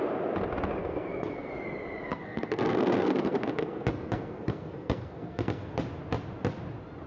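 Aerial fireworks shells bursting: a loud boom at the start, a thin whistle falling slightly in pitch, another rumbling burst, then a quick run of sharp bangs, two or three a second.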